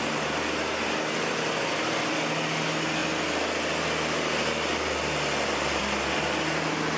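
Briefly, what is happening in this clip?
Copper-concentrate filtration plant machinery running, with the conveyor loading filter cake into a railway wagon: a loud, steady industrial drone with a low hum.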